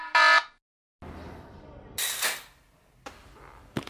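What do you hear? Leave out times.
Smartphone alarm ringing: three short pulses of a bright tone with many pitches, a wake-up alarm.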